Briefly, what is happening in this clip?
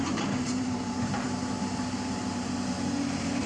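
Komatsu PC228 hydraulic excavator's diesel engine running steadily as it strips grass and soil from a bank.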